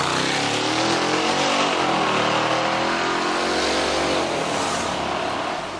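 Mercedes-Benz CLS engine revving hard as the car pulls away, its pitch climbing and then dropping once about one and a half seconds in at an upshift. It then fades as the car drives off into a road tunnel.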